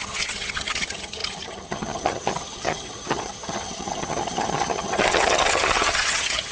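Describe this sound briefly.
Shredder crunching and grinding a plastic toy.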